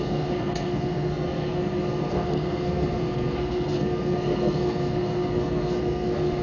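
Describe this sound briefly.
Cabin noise inside an Airbus A320 taxiing after landing.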